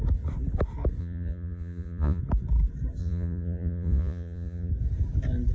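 Low, uneven rumble of a handheld phone being moved around inside a freezer compartment, with a few sharp clicks: two about a second in, two more around two and a half seconds in, and one near the end.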